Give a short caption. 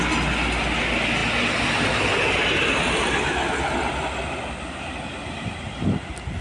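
Heavy diesel trucks and other road traffic passing close one after another on a highway, each pass swelling and fading with the drone of the engines.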